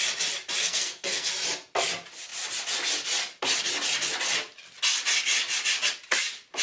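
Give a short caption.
Hand sanding a southern yellow pine board with 120-grit sandpaper wrapped on a small block, smoothing a sawn edge.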